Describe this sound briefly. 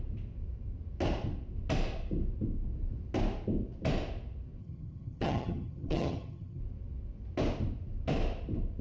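Rattan sword striking a pell post in repeated snap shots.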